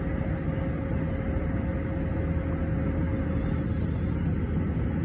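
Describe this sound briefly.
Steady cabin noise of an Airbus A320 climbing out, heard from a seat over the wing: a constant low hum from the IAE V2527-A5 engines mixed with rushing airflow, with a thin steady tone running through it.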